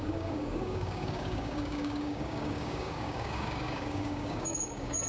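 Suzuki GSR 150 single-cylinder motorcycle engine running at low speed in slow, dense city traffic, with the noise of the surrounding traffic. A steady mid-pitched tone comes and goes, and a high thin tone sounds for about a second near the end.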